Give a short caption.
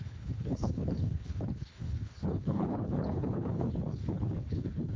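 Wind buffeting a phone's microphone.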